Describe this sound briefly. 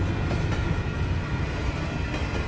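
Double-stack intermodal freight train's well cars rolling past close by: a steady heavy rumble of steel wheels on rail, with steady high wheel-squeal tones over it.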